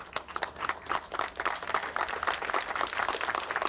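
Audience applauding: scattered claps at first, building within about a second into steady applause.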